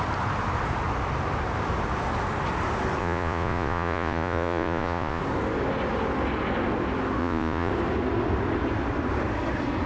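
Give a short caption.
Four Rolls-Royce Trent 900 turbofans of an Airbus A380 at takeoff thrust: steady, loud jet engine noise as the aircraft rolls, lifts off and climbs.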